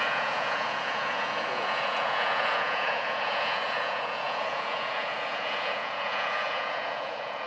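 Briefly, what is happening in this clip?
Diesel locomotives of a Canadian National freight train passing and pulling away, their engines running steadily over the rumble of the freight cars, slowly fading as they recede.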